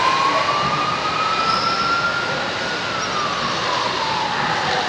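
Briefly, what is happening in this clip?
A siren wailing.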